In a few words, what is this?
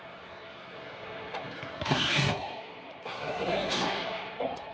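impact driver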